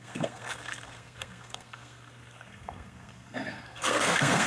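A large hooked pirarucu (arapaima) thrashing at the surface right by the bank: a few faint drips and ticks, then a sudden heavy splash about three and a half seconds in, with churning water loudest near the end.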